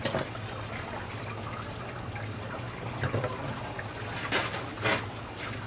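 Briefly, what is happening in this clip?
Tap water running steadily onto a fish on a plastic cutting board, over a steady low hum, with a few sharp knocks as the fish is handled.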